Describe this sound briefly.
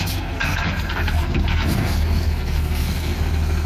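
Garbage truck engine running with a steady low rumble, its revs rising and falling at times, with many sharp clanks and knocks scattered through.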